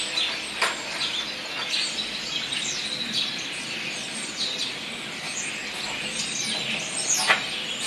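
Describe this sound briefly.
A flock of common starlings chattering together: many overlapping whistles, chirps and squeaks in a dense, continuous din, with a few sharp clicks standing out now and then.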